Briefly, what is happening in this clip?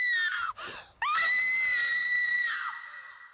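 A young woman screaming in terror.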